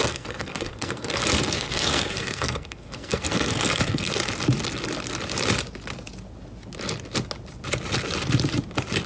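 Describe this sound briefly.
Paper and sticker sheets crinkling and rustling as stickers are handled for a card, in irregular bursts with a few short pauses.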